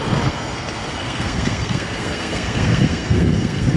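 Outdoor street noise: a steady, fairly loud rumble and hiss with low swells, with no clear single event.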